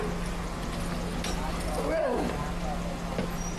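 Steady low street hum with a couple of faint knocks, and one short shouted cry from a person about two seconds in.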